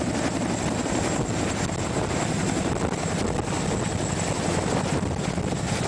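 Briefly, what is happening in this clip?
CH-47 Chinook tandem-rotor helicopter hovering close by. Its rotors and twin turboshaft engines make a loud, steady noise with a thin high whine over it, unbroken throughout.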